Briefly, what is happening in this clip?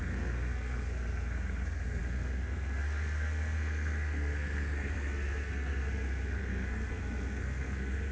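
1989 Yamaha Phazer snowmobile's two-stroke twin engine running under way, its note shifting a little with the throttle a few times.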